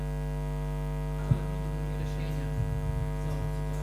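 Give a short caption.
Steady electrical mains hum on the sound system.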